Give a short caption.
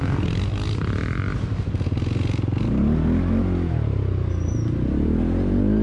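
ATV engine being ridden, revving up and down again and again as the throttle opens and closes, with bursts of rough scraping and rattling noise coming and going over it.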